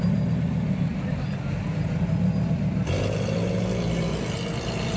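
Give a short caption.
Performance car engines and exhausts driving slowly past one after another, in several short cuts: first a Dodge Viper's V10 with a deep, steady rumble, later Mitsubishi Lancer Evolution X engines.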